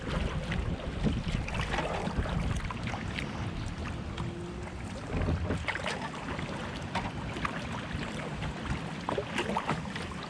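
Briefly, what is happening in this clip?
Water splashing and trickling against a kayak's hull as it moves down a shallow river, with irregular short splashes over a steady low rumble.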